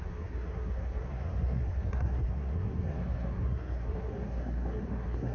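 Airport automated people mover train cruising, heard from inside the car: a steady low rumble with a motor hum that sets in about a second in. A single sharp click comes near the end.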